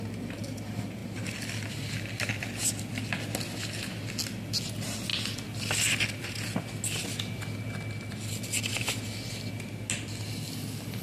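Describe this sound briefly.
A sheet of origami paper being folded and creased by hand: faint rustling with scattered sharp crackles.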